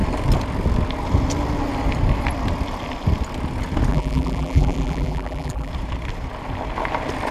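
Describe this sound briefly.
Mountain bike riding along a dirt singletrack trail: steady rolling tyre and trail noise with a low rumble, and scattered clicks and rattles from the bike over bumps.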